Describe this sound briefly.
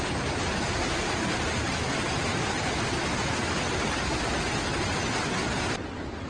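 Waterfall rushing: a steady, loud roar of falling water.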